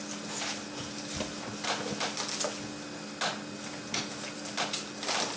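Indoor room tone: a steady low hum with a scattering of about six small clicks and knocks.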